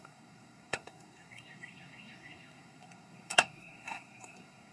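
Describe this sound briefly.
Steel ladle clinking against a cast-iron melting pot and a metal muffin tin as molten lead is ladled into the tin's cups to cast ingots.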